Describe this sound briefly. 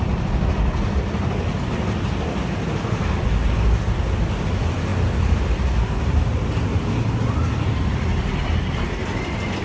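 Amusement-ride vehicle running along its track, a steady loud rumble and rattle heard from aboard.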